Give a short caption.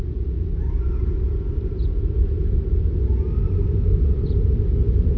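Steady low rumbling drone, its weight all in the bass.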